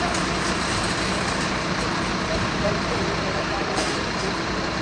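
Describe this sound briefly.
Parked fire engine running at a fire scene, a steady low drone with held tones from its diesel engine and pump.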